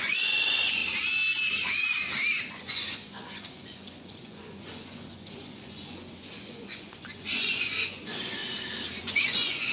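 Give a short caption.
Piglets squealing in high, shrill screams as they are grabbed and lifted for injections.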